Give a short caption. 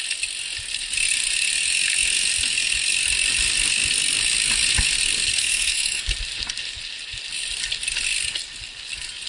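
Mountain bike rolling fast down a dirt singletrack: steady tyre and rolling noise with the bike rattling over the rough ground and sharp knocks from harder hits.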